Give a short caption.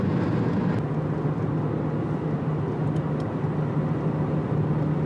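Steady road and engine noise inside a car cruising on a highway.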